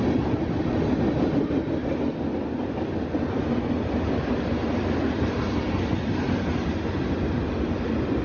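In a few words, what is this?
freight train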